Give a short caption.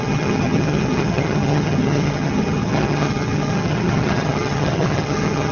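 Hawk Sky RC plane's electric motor and propeller in flight, heard from its onboard camera: a steady whine under heavy wind noise.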